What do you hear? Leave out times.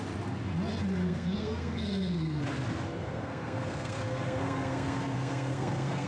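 Several dirt late model race cars' V8 engines running on a dirt oval.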